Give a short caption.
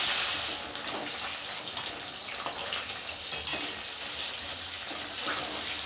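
Rohu fish pieces sizzling loudly in hot oil in a kadai.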